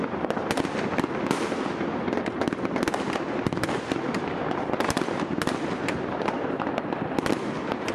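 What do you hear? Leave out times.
Many fireworks and firecrackers going off at once across a city: a dense, unbroken crackle of countless bangs with no pause.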